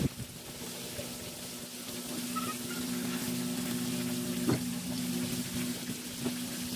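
Scallops in the shell deep-frying in hot oil in a wok, a steady sizzle, with metal tongs knocking against the pan a few times as the scallops are turned and lifted out. A steady low hum runs underneath.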